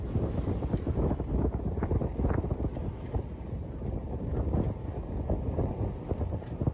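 Wind buffeting the microphone on the deck of a sailboat at sea, gusty and uneven, with the wash of the waves beneath it.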